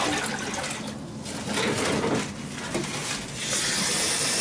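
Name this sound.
sink water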